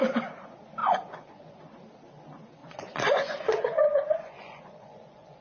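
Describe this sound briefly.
A person laughing in short bursts, about three bouts with pauses between them, over a faint steady hum.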